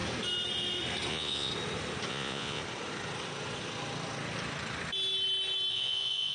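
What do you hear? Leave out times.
Street traffic with vehicle engines running, and a vehicle horn held in two long blasts.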